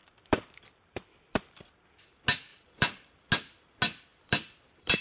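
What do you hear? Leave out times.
Machete chopping a green stick.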